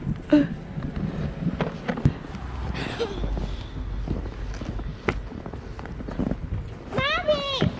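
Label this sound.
sled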